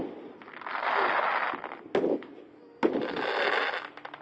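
Aerial fireworks shells bursting: sharp bangs just after two seconds and at three seconds in, the second followed by about a second-long rush of noise, with more quick cracks near the end.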